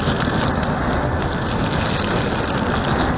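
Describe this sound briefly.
Steady rushing noise from riding a Solowheel electric unicycle through rain. The wheel's tyre runs through water on a wet road while wind buffets the microphone.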